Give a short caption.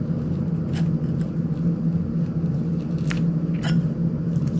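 Small plastic and metal parts of an FPV drone being handled and fitted by hand: scattered light clicks and taps of propeller guards, propellers and small screws, over a steady low hum.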